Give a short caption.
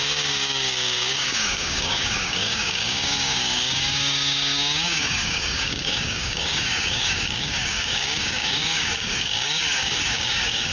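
Stihl Farm Boss two-stroke chainsaw revving and cutting through limbs of a fallen tree, its engine pitch dipping and rising with the load.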